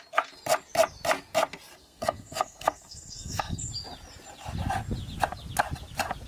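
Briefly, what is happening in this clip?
Kitchen knife chopping onions and tomatoes on a wooden cutting board.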